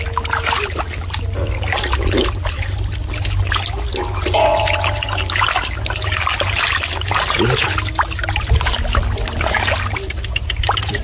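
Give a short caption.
Shallow floodwater trickling and splashing, with irregular sharp splashes throughout.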